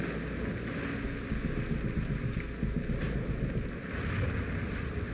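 A large fire burning, with a steady low rumble and a crackling hiss.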